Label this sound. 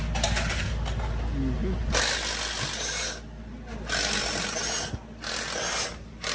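power tool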